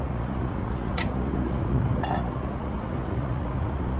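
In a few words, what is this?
metal tool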